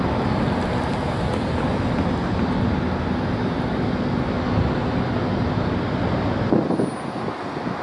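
Steady vehicle and traffic noise with a faint low hum running under it. About six and a half seconds in it changes abruptly to a thinner, lighter background rush.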